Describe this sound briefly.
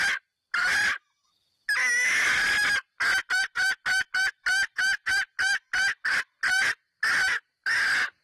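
Female junglefowl cackling 'kek-kek-kek'.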